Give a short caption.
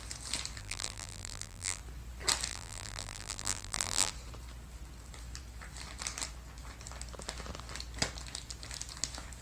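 A dog tearing and crinkling gift-wrapping paper with its mouth and paws.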